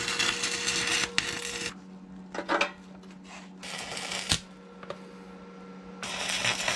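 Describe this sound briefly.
Electric arc welding: the crackle and sizzle of the arc as steel brackets of a motor mount plate are welded on, in two runs with a short pause and a few knocks between them.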